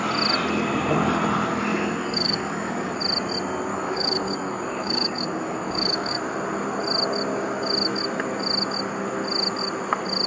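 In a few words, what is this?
cricket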